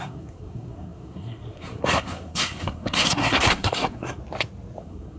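Handling noise: scraping and rustling, with a few sharp knocks near the middle, the loudest about three and a half seconds in, over a low steady hum.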